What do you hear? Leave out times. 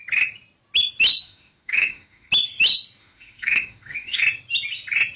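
A flock of kutilang emas (ruby-throated bulbuls) calling in a dense, busy chorus of short, sharp chirps and quick rising notes that overlap almost without pause. It is a lure recording for drawing wild bulbuls in.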